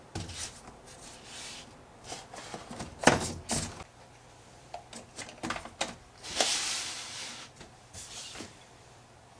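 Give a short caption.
Household items being put away on a laundry rack: scattered light knocks, clatters and rubs as things are set down and moved.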